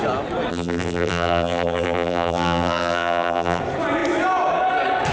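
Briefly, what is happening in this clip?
Players and spectators calling and shouting in a school gym, with volleyballs struck and bouncing on the floor.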